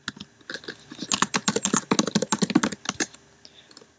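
Typing on a computer keyboard: a few scattered key clicks, then a fast run of keystrokes that stops a little after three seconds in.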